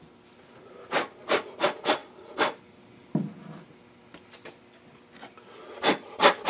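Wooden sand-casting flask being knocked and handled, sand grating against wood: two runs of about five quick gritty raps, with a dull thump between them.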